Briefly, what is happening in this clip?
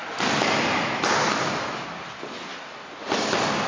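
Boxing gloves smacking into focus mitts in a combination, five sharp slaps at uneven spacing, each echoing out in a large room.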